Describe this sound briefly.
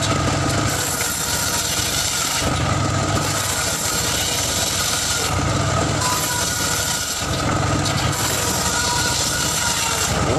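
Homemade circular sawmill's large blade cutting through a log, with the machine running loud and steady.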